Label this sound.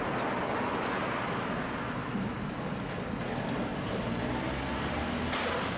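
traffic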